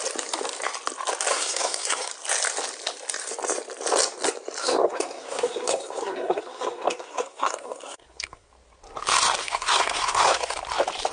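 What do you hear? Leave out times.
Close-miked eating of crispy fried chicken: rapid crackling crunches of the breaded crust as it is bitten and chewed.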